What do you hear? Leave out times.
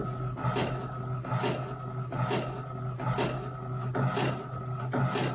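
Inkjet printer printing a sheet of sticker paper in high-quality photo mode, faint.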